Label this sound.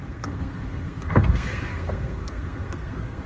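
knock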